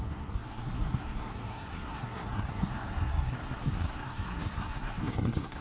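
A vehicle passing on the street, its tyre noise swelling through the middle and easing near the end, with gusts of wind rumbling on the microphone.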